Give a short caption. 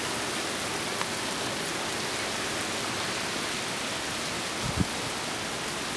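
Heavy hurricane rain hissing steadily, wind-driven and torrential.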